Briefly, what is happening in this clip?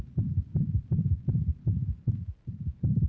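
Stethoscope recording of a dog's heart in failure: a fast, regular beat carrying the loud murmur of mitral insufficiency, with an intensified third heart sound giving a low thud after each murmur.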